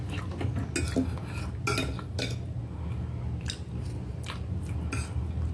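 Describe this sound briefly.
Metal knife and fork scraping and clinking against a plate while cutting food: a series of short sharp clinks.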